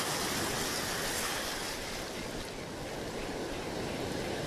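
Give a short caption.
Ocean surf breaking and washing in the shallows, with wind buffeting the microphone.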